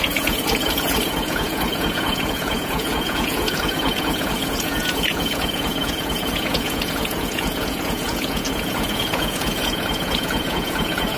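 Loaded sand dump truck on the move: its diesel engine runs steadily under a constant rushing road noise, with a few light rattles.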